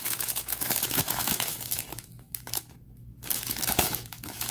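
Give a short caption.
Clear plastic rack-pack wrapper of 1987 Donruss baseball cards crinkling and tearing as it is pulled open by hand.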